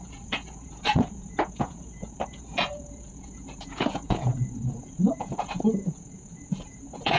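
Pink tubular frame pieces of a standing mirror being handled during assembly: scattered light taps, clicks and knocks, with the loudest knock near the end.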